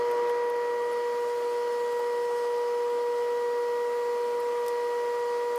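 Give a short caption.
Steady pitched machine hum from shop equipment.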